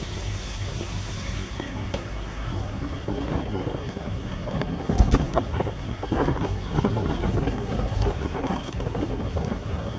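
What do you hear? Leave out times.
Wind rushing over a bicycle-mounted action camera's microphone while riding at race speed, over a steady road and tyre rumble with occasional short knocks.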